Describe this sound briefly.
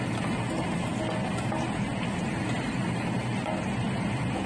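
A utensil stirring rice in a stainless steel pot, scraping and clicking against the metal now and then, over a cooking sizzle and a steady low hum.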